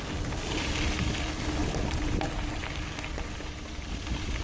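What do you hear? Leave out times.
Continuous crackling crunch of loose gravel under travel along a gravel trail.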